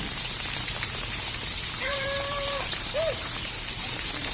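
Steady hiss of rain. Just over one and a half seconds in, a short high held call is heard, followed by a brief rising-and-falling note.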